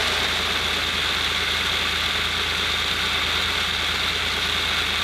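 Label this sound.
grain pouring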